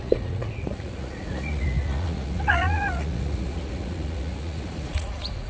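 Domestic cat meowing once, a short wavering meow about two and a half seconds in.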